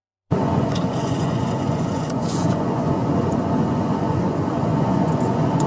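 Steady engine and tyre noise heard from inside a car driving slowly behind a racing cyclist, after a half-second dropout at the start.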